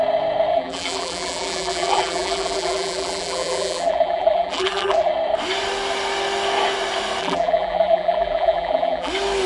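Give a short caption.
Brushed electric motors and metal gearing of a 1:14 MODSTER Digger RC excavator whining as the boom, bucket and turret are worked. The whine starts and stops in short spurts with small pitch slides as the controls are moved.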